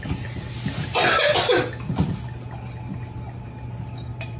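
A person coughing: one short burst of several quick coughs about a second in, over a steady low hum.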